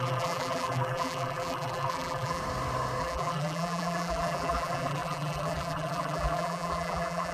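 A small motor running steadily, its hum stepping up to a higher pitch about three and a half seconds in.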